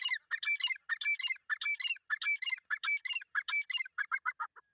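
Grey francolin calling: a loud, high-pitched phrase repeated about every 0.6 seconds, breaking into a run of quicker, shorter notes about four seconds in, then stopping.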